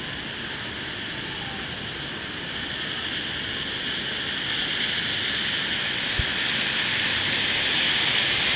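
Steady hiss of rain on a city street, swelling slowly louder from about halfway through. One sharp click about six seconds in.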